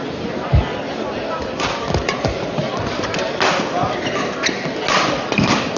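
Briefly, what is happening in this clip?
A badminton rally: rackets strike the shuttlecock in irregular sharp cracks.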